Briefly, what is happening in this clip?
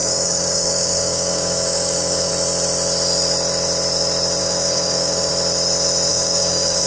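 Medisana IN 500 compressor nebulizer switching on and running steadily: an even motor hum with a hiss of air over it.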